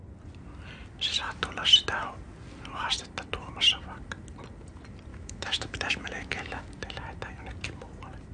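A man whispering and muttering under his breath in a few short bursts, with scattered sharp clicks among them.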